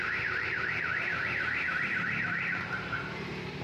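Car alarm siren warbling rapidly up and down, about four to five sweeps a second, fading out about three seconds in.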